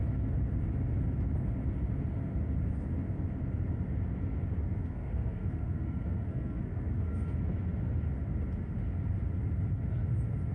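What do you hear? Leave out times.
Cabin noise of a Boeing 787-9 on its takeoff roll and climb-out: a loud, steady low rumble from the engines at takeoff thrust and the wheels on the runway, easing somewhat after lift-off.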